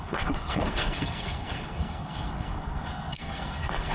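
Shine Muscat grapevine shoots and flower clusters being pruned off: short sharp snaps, one at the start, three more within the first second, and a crisp one a little past three seconds in.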